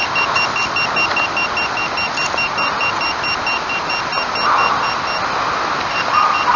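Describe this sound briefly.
Handheld metal-detecting pinpointer sounding a high, rapidly pulsing beep, its alert that metal is close in the dug soil.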